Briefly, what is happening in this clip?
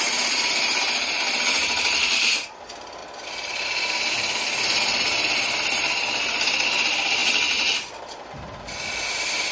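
Turning gouge cutting into wood spinning on a lathe.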